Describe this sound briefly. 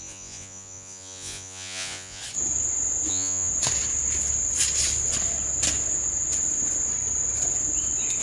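Insects droning outdoors, a steady high-pitched tone that runs on without a break.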